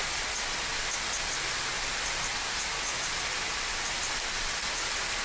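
Steady hiss of heavy rain, with faint scattered light ticks of a felt-tip marker drawing on paper.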